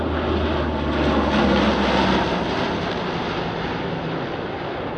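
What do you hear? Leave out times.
C-130 Hercules four-engine turboprop flying a low pass.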